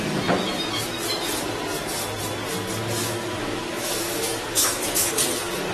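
Aerosol spray-paint can hissing in many short bursts as lines are sprayed onto a wall, with a few faint clicks and knocks.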